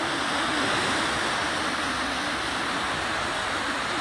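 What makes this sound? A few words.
flame jet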